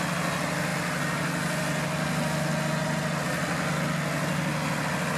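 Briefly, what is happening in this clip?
New Holland TM140 tractor's diesel engine running steadily, with small shifts in its note.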